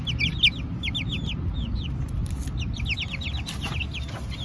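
Young chickens peeping: quick runs of short, high notes, each falling in pitch, thinning to scattered peeps after the first couple of seconds. There is a brief thump about half a second in.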